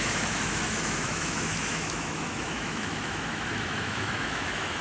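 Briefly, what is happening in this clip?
Steady road traffic noise with several vehicles swelling past, over a low, steady engine rumble.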